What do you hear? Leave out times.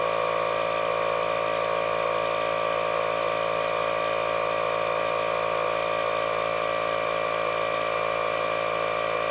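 Milwaukee M12 compact inflator running steadily at a constant pitch, pumping air into an emptied tractor tire.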